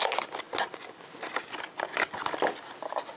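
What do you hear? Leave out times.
A small cardboard box being opened by hand: card flaps and a paper insert rustling, crinkling and scraping in many short, irregular bursts, with some tearing.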